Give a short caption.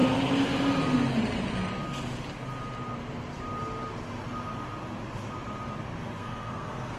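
Diesel garbage trucks running as they pull out in convoy.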